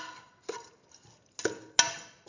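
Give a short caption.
A spoon scraping and knocking against the inside of a metal pressure cooker pot while beef and potato pieces are stirred with spices, in repeated irregular strokes that make the pot ring.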